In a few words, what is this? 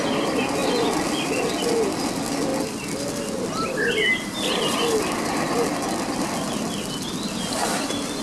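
blowing on tinder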